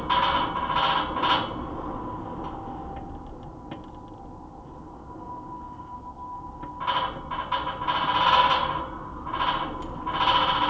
Florac, France - Antenna drones
This is a very big antenna, supported by cables. This is the invisible drone sounds of the wind, recorded with contact microphones.
Used : Audiatalia contact miscrophones used mono on a cable.
29 April 2016